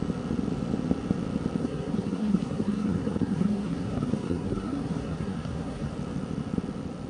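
Steady, distant low rumble of the Atlas V rocket in powered flight, easing slightly near the end.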